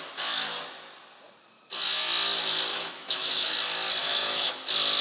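A power tool run in three bursts of about a second each with short pauses between, a loud hissing whir with a steady pitch.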